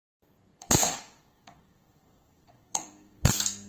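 Microwave-oven-transformer spot welder shorted by a copper wire across its secondary terminals: sharp arcing snaps as the wire makes contact, once about a second in and twice near the end. After the last snap the transformer hums, buzzing under the heavy short-circuit current.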